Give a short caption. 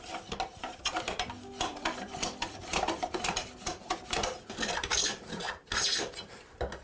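Spokeshave cutting along the edge of a curved wooden blank in quick repeated strokes, shearing off curled shavings.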